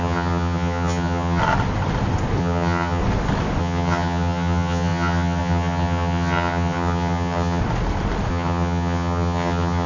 Skibbereen - Skibbereen after heavy rain
A night time recording from the back window of my apartment after a heavy rainfall. Birds, cars, drainpipes, sounds from houses and drunken people all mixing together.
Recorded onto a Zoom H5 with an Audio Technica AT2022 resting on a windowsill.
Munster, Ireland, 26 July 2020